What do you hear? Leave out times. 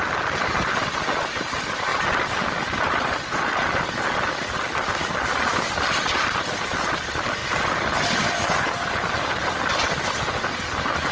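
Steady noise of a passenger train's wheels running along the rails at speed, heard from inside the coach, with an occasional sharp click.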